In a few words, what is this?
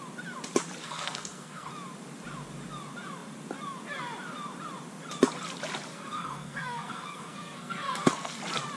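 groundbait splash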